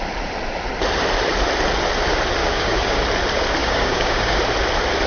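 River water flowing steadily, an even rushing wash.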